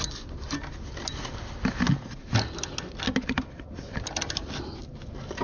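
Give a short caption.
Ratchet wrench clicking in irregular runs of quick ticks as a new upstream oxygen sensor is run down and tightened into the exhaust, over a low steady rumble.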